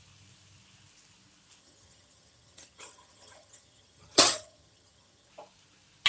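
Cornflour-coated baby potatoes frying in shallow oil in a steel kadhai, a faint sizzle, broken by several sharp clinks and knocks. The loudest is about four seconds in and rings briefly like metal.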